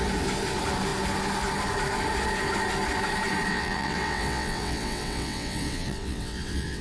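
Ryobi cordless drill running steadily under load, its bit boring into square aluminium tubing, a humming motor tone over grinding noise. The sound thins out about six and a half seconds in.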